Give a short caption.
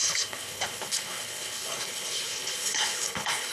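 Olive oil sizzling faintly in a hot frying pan.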